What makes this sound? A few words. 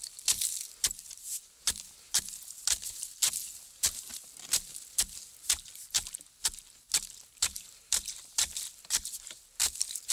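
ice chisel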